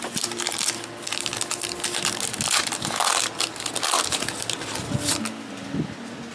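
Foil wrapper of a trading card pack crinkling as it is handled and torn open, in irregular crackles that are loudest about two and a half to four seconds in.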